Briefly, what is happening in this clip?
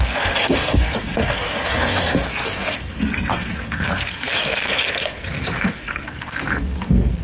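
Water trickling and splashing into a bucket, with a few scattered knocks and thumps.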